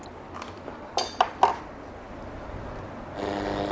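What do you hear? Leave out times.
A few sharp clicks from the controls of a National RQ-537 radio cassette recorder.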